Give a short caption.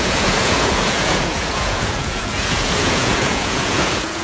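Sea waves breaking and washing up a sandy beach, the surf swelling and easing, with wind buffeting the microphone.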